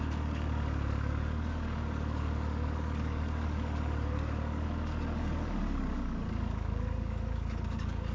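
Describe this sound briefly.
Tractor's 3-cylinder Perkins diesel engine running steadily under way.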